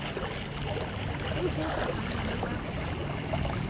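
Steady flowing river water, with faint handling noise from a spinning rod and reel as a hooked fish is reeled in.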